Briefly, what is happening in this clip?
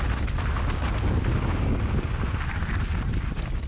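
Mountain bike ridden fast down a loose, rocky trail: a constant heavy rumble of wind buffeting the camera's microphone, with tyres crunching over stones and the bike rattling over rocks.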